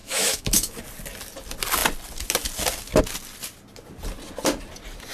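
Clear plastic shrink wrap being cut and torn off a cardboard trading-card box: crinkling and rustling, broken by several sharp taps and clicks as the box is handled, the loudest about two and a half seconds in.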